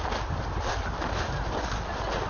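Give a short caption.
Steady wind noise on the microphone with irregular rustling, and faint distant voices.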